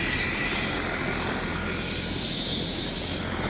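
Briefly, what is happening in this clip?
Bell 412 helicopter running on the ground with its rotor turning.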